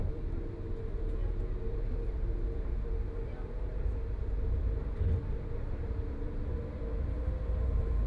Brown Line (Taipei Metro) - inside the Trains
Brown Line (Taipei Metro)from Zhongxiao Fuxing Station to Songshan Airport Station, Sony PCM D50 + Soundman OKM II